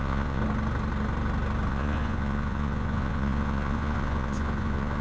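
A truck's engine running steadily, a low even drone with no change in speed.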